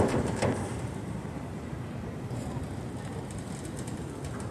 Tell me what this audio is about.
Sound effects > Natural elements and explosions
Skywalk bridge at Sequoia Park Zoo in Eureka, California, creaking, closer... and farther... and farther.